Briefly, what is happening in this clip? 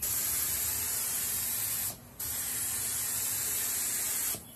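Gravity-cup air spray gun spraying paint.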